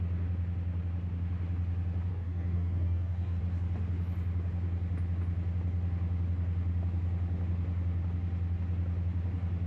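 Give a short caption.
EMD diesel-electric road-switcher locomotives (GP9 and GP30) running under way, their engines making a loud steady drone, with the rush and rumble of the train rolling on the rails.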